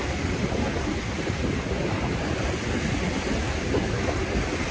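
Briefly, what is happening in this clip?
Sea surf washing onto the beach, with wind buffeting the microphone, as a steady, churning noise.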